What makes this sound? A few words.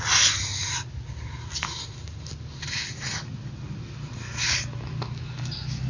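rustling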